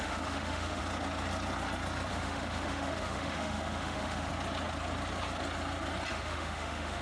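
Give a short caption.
The four-cylinder Perkins 4.270 diesel engine of a 1935 Baguley 2 ft gauge locomotive running steadily as the locomotive moves along the track.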